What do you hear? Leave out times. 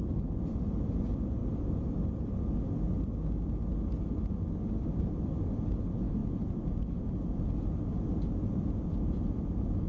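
Airbus A319 heard from inside the cabin over the wing during the takeoff roll: the jet engines at takeoff thrust and the wheels rolling on the runway make a steady, loud, low rumble.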